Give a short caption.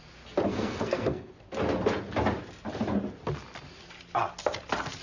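Wooden desk drawer being rummaged through by hand and an envelope taken out: three bouts of knocking, sliding and rustling with short pauses between.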